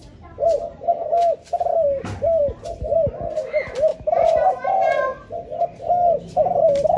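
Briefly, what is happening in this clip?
Spotted dove cooing over and over.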